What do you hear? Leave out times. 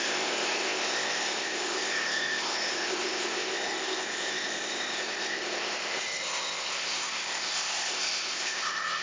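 Makita table saw running and cutting wooden boards: a steady, loud blade whine and sawing noise.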